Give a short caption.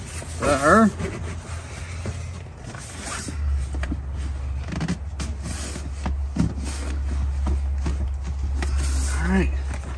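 Rustling and scraping of a fabric seat cover being pulled over a truck seat and strapped down, with scattered short clicks and a few brief muttered vocal sounds, over a low steady hum.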